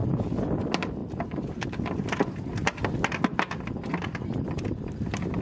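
A net heavy with fish being hauled by hand over the side of a small boat: many sharp, irregular knocks and taps over a steady low rumble of wind on the microphone.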